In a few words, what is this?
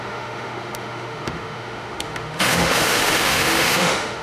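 impact driver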